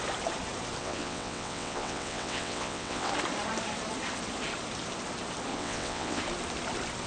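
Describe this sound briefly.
Steady rain falling, with scattered individual drops ticking sharply close by.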